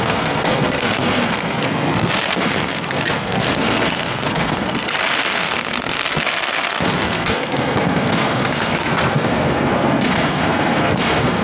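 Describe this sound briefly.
Aerial fireworks display.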